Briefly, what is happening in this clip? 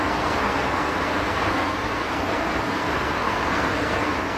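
Cabin noise of an MTR M-Train electric multiple unit running through a tunnel: a constant rumble of wheels on rail with a steady hum, holding the same pitch and level throughout.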